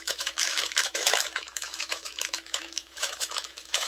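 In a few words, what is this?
plastic bag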